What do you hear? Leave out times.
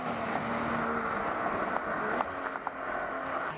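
Porsche Boxster S 3.4-litre flat-six engine and exhaust revving and accelerating hard, its pitch climbing through each gear and dropping back at the shifts. The sound is broken several times by sudden cuts.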